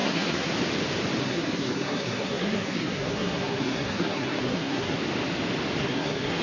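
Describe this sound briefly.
Steady rushing of flowing water, like a mountain stream.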